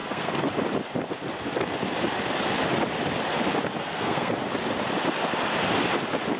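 Strong wind buffeting the microphone: a dense, gusting rumble and rush with no steady tone.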